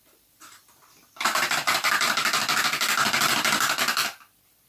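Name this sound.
rattle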